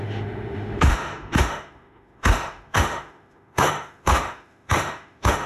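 Handgun fired eight times as four quick double taps, the two shots in each pair about half a second apart, with a short echo after each.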